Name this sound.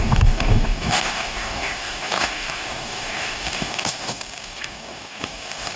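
footsteps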